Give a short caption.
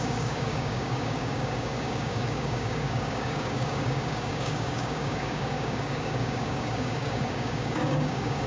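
Stew chicken simmering and sizzling in a wide pan of sauce on a gas burner: a steady bubbling sizzle over a low background hum, broken by three brief knocks.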